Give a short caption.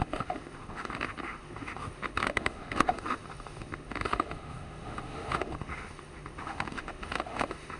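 Wind noise and water splashing on choppy water from a small boat under way, uneven and gusty, with many sharp crackles of spray.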